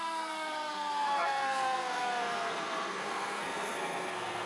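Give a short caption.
Fire truck siren sounding.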